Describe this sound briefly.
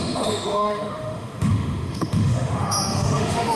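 Basketball game on a hardwood gym floor: the ball bouncing, sneakers squeaking in short chirps, and indistinct players' voices, all echoing in a large gymnasium.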